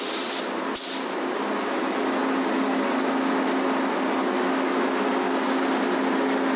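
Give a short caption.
Gravity-feed paint spray gun hissing as it sprays, switched on and off by the trigger.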